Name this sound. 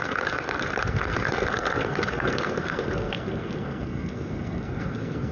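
applause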